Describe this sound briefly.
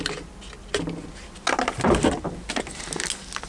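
Water poured from a plastic bottle into a wide-mouth drink bottle, the pitch rising slightly as it fills, amid clicks of handling the bottles and the drink-mix packet.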